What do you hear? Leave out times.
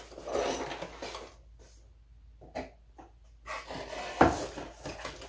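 Hands rummaging through boxes and plastic packaging: irregular rustling and crinkling.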